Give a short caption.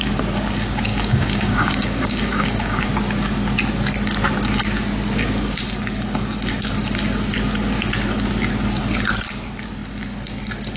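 Maltese dog chewing a slice of dried pig ear: irregular crunching and gnawing clicks.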